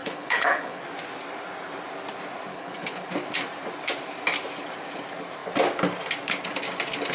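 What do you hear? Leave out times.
Metal spoon scraping and clinking against an aluminium mess tin and a bowl, prying up cooked rice and the scorched crust stuck to the tin's bottom. Irregular scrapes and taps.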